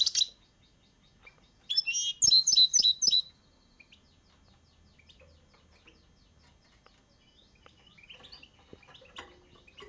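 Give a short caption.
Goldfinch × red siskin hybrid singing.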